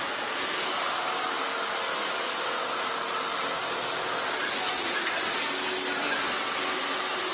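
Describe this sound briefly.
Steady din of a garment sewing floor: many industrial sewing machines running together under a constant hiss, with a few light clicks.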